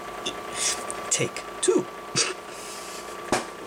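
Handling noise from a camera and tripod being picked up and set back up after being knocked over: scattered rustling and a few short low sounds, then two sharp clicks near the end.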